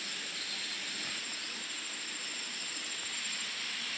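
Steady forest ambience: an even rushing background noise with a high, rapidly pulsing insect trill that comes and goes.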